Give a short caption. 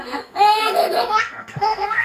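Young child laughing hard in repeated bursts of high, squealing belly laughs while being wrestled and held.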